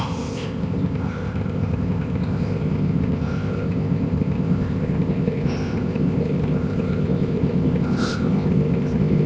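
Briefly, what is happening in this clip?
Johnson 9.9 hp outboard motor running steadily with the boat under way at cruising speed, slowly getting a little louder.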